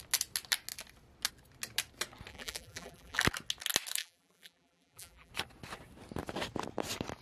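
A paper strip being crinkled and torn close to the microphone: a string of sharp crackles and rips, with a short quiet gap about four and a half seconds in before the crackling starts again.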